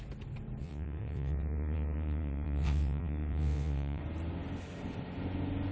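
Car engine accelerating hard, heard from inside the cabin, with an upshift about four and a half seconds in. A single short click sounds about two and a half seconds in.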